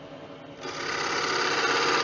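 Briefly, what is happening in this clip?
Carbide-tipped turning tool scraping decorative grooves into a spinning wooden plate on a lathe. Three short cuts.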